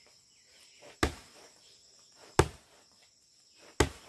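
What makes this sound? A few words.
kick bag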